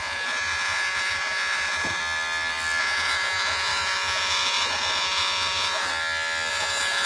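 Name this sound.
hair clippers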